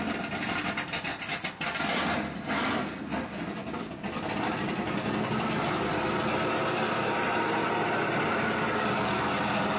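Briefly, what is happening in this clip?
1970 Chevelle SS's built 502 cubic-inch big-block V8 running near idle, loud and steady, as the car rolls slowly past.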